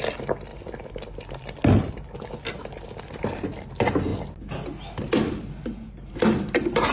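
A metal spoon stirring thick soup in a metal cooking pot, knocking sharply against the pot about five times at uneven intervals.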